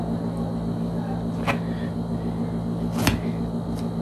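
Two sharp snips of a pair of scissors trimming loose threads on a wool coat collar, about a second and a half apart, the second louder, over a steady low hum.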